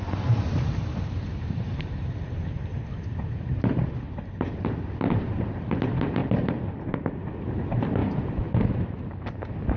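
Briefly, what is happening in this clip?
Aerial fireworks display: shell bursts booming one after another, with clusters of rapid crackling pops.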